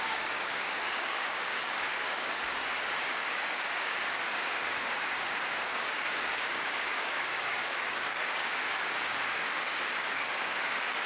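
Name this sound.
audience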